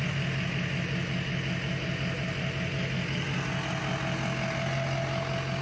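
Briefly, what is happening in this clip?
Tow truck engine idling steadily.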